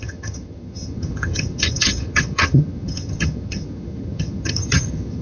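Steel lock pick scraping and clicking against the pins of a pin-tumbler lock cylinder held under tension, as the pins are probed one by one: a string of small, irregular metallic ticks, with a few louder clicks about two, two and a half and five seconds in.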